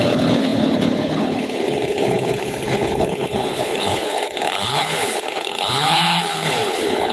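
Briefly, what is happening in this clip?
Two-stroke chainsaw cutting into a mangium trunk at high revs, its pitch wavering under load and briefly dipping and rising again.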